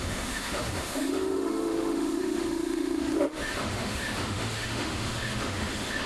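Steam whistle of Southern Pacific #2472, a 1921 Baldwin 4-6-2 Pacific steam locomotive, blowing one long blast of about two seconds that starts about half a second in and cuts off sharply. Under it runs the steady rumble and hiss of the moving train.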